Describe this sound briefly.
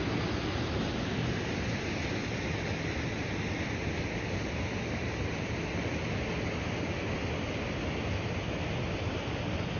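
A mountain stream cascading over rocks and down a small waterfall: a steady rush of falling water.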